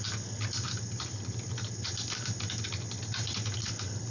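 Typing on a computer keyboard: a run of quick, irregular key clicks, faint, over a low steady hum.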